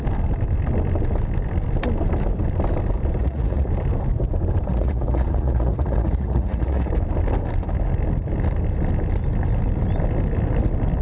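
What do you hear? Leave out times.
Steady low rumble of wind buffeting the microphone and tyre noise from a velomobile rolling along a paved path.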